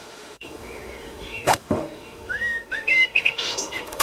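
Birds chirping, a string of short rising and falling calls through the second half, with two sharp knocks in quick succession about halfway through.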